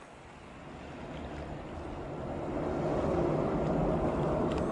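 Boeing 737-800 jet airliner on approach to land, the rush of its engines swelling steadily louder from about half a second in.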